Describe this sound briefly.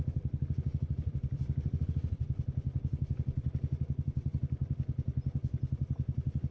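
Royal Enfield Classic 500's single-cylinder engine running steadily as the motorcycle rides over loose rocks, with occasional knocks and rattles from the stones and the bike.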